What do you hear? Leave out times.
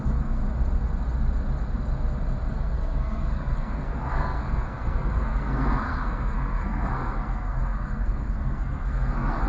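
Road and engine noise heard inside a moving car's cabin: a steady low rumble, with several brief swells of louder noise.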